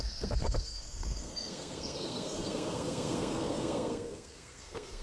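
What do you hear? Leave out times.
Breath blown through a fire blow tube into campfire embers.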